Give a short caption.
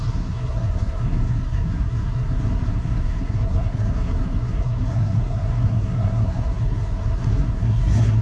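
Turbocharged Ford 302 V8 idling just after being started, with a steady whine over the idle.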